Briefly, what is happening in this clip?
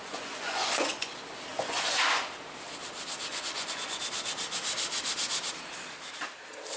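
Wood lathe running with a steady motor hum as a bocote pen blank spins on the mandrel.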